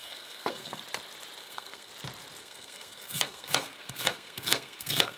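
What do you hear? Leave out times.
Pork belly and marinated webfoot octopus frying on a round griddle plate, turned with metal tongs that tap and clink against the plate.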